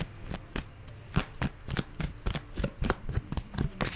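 A tarot deck being shuffled and handled by hand: a quiet, irregular run of quick card flicks and taps.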